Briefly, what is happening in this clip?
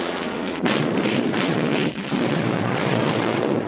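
Battle sounds of a city under siege: dense, continuous gunfire and machine-gun fire mixed with explosions.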